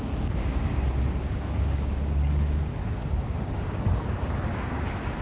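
Road traffic: a vehicle's low engine rumble over steady street noise, swelling for a couple of seconds about half a second in, with a short knock about three and a half seconds in.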